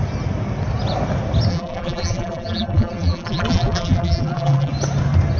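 Small birds chirping in quick, high notes over a steady outdoor hiss, with a few sharp clacks.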